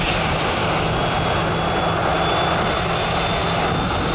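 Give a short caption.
ATR turboprop airliner taking off: its two turboprop engines and propellers running at takeoff power, a loud steady noise.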